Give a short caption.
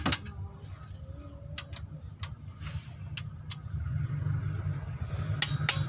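A torque wrench ratcheting in short bursts of clicks as the cylinder head bolts of a Mitsubishi L300 diesel engine are tightened down.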